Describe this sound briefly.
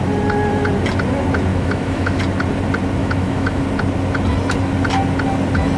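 Inside a semi-truck's cab, the diesel engine runs with a steady low drone.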